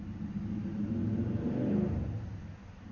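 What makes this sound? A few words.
rumble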